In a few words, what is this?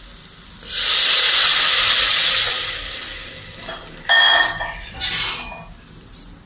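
sizzling pot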